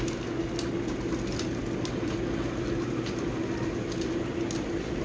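A steady mechanical hum on one pitch over a rushing background noise, with a few faint scattered ticks.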